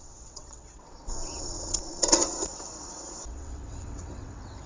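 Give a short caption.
Kitchen knife chopping on a wooden cutting board, in quick runs of taps with scraping and rubbing sounds in between.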